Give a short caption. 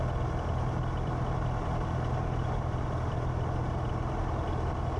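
Piper Archer III's four-cylinder Lycoming O-360 engine and propeller idling steadily, heard from inside the cockpit.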